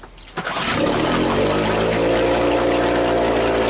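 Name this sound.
outboard motor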